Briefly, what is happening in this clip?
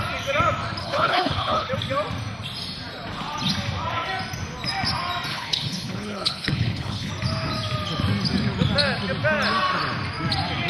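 Basketball bouncing on a hardwood gym floor amid continual overlapping shouts and chatter from players and spectators, echoing in a large hall.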